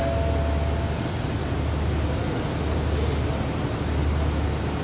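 Diesel express train standing at the platform with its engines idling: a steady low rumble under a noisy hiss. A faint, brief high tone is heard in about the first second.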